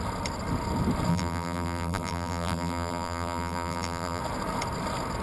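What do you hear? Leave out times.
Bicycle riding noise picked up by a handlebar-mounted GoPro Hero 2: steady wind and tyre noise.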